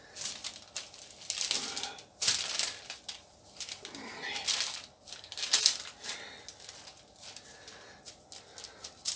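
Dough kneaded by gloved hands on a paper-covered work surface, the paper crinkling and rustling in irregular bursts with each push and fold.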